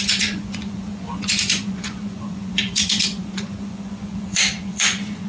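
Socket ratchet clicking as bolts on a water pump are turned: three short runs of quick clicks, then three louder single clicks near the end.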